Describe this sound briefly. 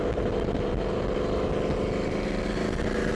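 Magnuson-supercharged Cadillac CTS-V V8 heard from inside the cabin: steady part-throttle cruising.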